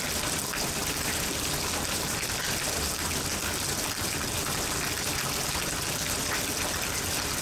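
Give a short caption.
Steady rain falling: a dense, even hiss with scattered sharp ticks of individual drops striking a surface.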